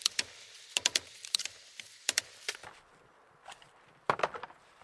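Hammer tapping a flathead screwdriver wedged between a Porsche 944 Turbo CV joint and its pressed-on metal boot housing: sharp metallic taps in quick groups of two or three, driving the housing off the bearing. A last, louder cluster of knocks comes about four seconds in.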